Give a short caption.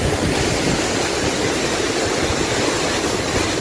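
The Tumpak Sewu waterfall and its stream rushing: a loud, even roar of falling water.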